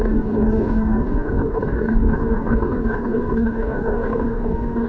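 Steady riding noise of a bicycle moving along a paved bike path: tyres rolling on asphalt and wind on the microphone, with a steady hum underneath.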